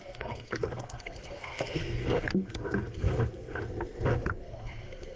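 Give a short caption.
Muffled water noise picked up by a camera held in and just under the sea surface: sloshing and bubbling, with frequent short clicks and knocks against a low rumble.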